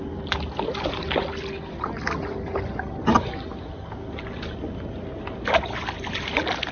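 Water splashing and sloshing as a hooked grouper thrashes at the surface beside a kayak and is scooped into a landing net, with scattered sharp clicks and knocks. A faint steady hum runs underneath through the first half.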